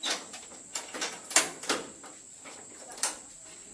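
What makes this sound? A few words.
knocking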